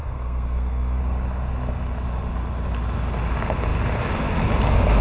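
Jeep Cherokee Trailhawk driving up a gravel dirt road toward the listener: engine running under the crunch of tyres on loose gravel, growing louder as it approaches, with a sharp click or two of stones near the middle.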